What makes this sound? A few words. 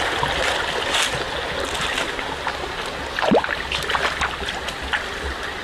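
stream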